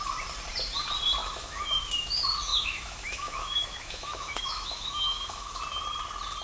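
Natural recording of wild birds calling: many short chirps and whistled notes, some sliding down in pitch, over a repeated lower trilling note, fading out near the end.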